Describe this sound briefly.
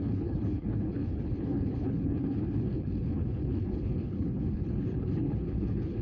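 Airbus A320-200 cabin noise in flight, heard from inside the cabin: a loud, steady low rumble of the engines and airflow.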